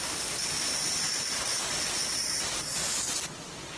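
USB-rechargeable electric arc lighter firing at a candle wick: a steady high-pitched buzzing hiss that cuts off about three and a half seconds in.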